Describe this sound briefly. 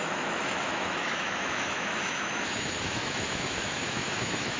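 Ka-52 attack helicopter running on the ground.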